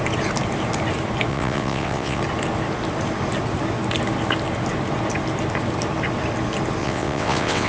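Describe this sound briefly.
Cat chewing and biting a piece of salmon held in fingers.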